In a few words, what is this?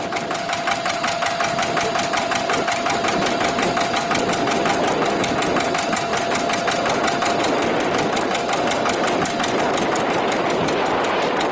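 tractor engine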